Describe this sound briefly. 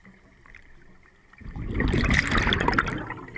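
Scuba regulator exhaust.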